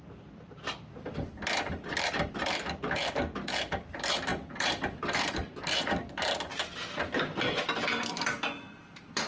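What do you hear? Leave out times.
Hand socket ratchet clicking in quick runs with pauses as a bolt on the differential is worked.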